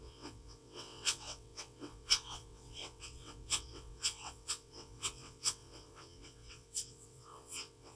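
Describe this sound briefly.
Close-miked chewing of crisp raw vegetables and fruit: a steady run of sharp, wet crunches throughout.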